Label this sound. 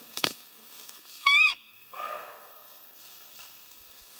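game call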